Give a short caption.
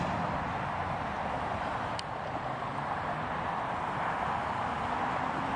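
Steady road traffic noise, an even rushing hum, with a few faint clicks.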